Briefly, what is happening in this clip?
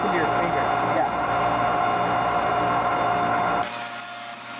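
Large Tesla coil firing its arcs onto a handheld external drive.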